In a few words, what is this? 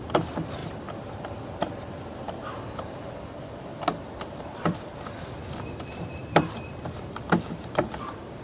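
knocks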